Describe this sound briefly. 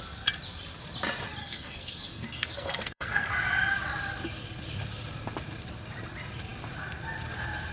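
A rooster crowing now and then.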